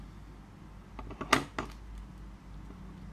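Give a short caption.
Scissors snipping at a plastic button-cell battery blister pack: four short clusters of sharp clicks.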